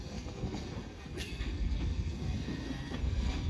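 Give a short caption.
Freight train of boxcars rolling past, a steady heavy rumble of steel wheels on the rails, with several brief high-pitched bursts over it.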